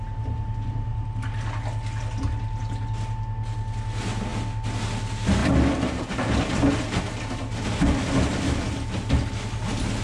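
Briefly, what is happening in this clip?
Salted water swished by hand in a stainless-steel kitchen sink.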